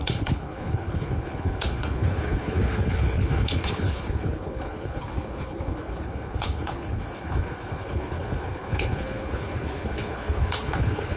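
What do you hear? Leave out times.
Small foldable pedestal fan running with a steady hum, while its base buttons are pressed, giving about ten sharp plastic clicks spread through.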